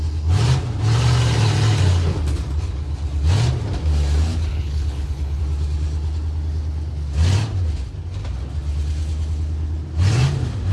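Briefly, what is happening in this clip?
The 1962 Ford C750 cabover's 332 Y-block V8 pulling the truck along in first gear, heard from inside the cab: a steady low drone that rises briefly several times as the throttle is pressed. A handful of short sharp knocks ring out over the engine.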